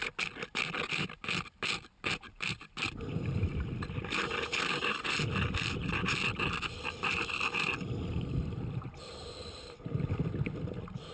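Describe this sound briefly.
Hand scraper scraping compacted barnacle growth off a boat's keel underwater.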